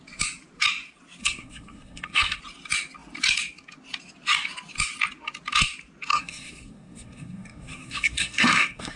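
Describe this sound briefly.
Packaging being opened by hand.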